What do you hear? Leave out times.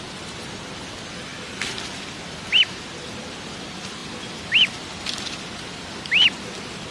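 Goslings peeping.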